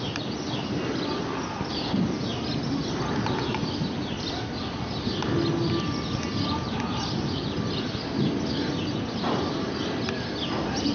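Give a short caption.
Small birds chirping busily and continuously, over the soft footfalls of a horse trotting on arena sand.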